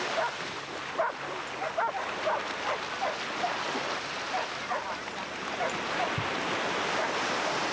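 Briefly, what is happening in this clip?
Small waves washing steadily onto a sandy beach, with dogs barking now and then throughout.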